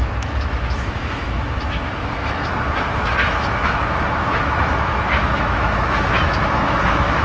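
Freight train with CSX diesel locomotives approaching and crossing: a steady low rumble that grows a little louder, with scattered clicks of wheels on the rails.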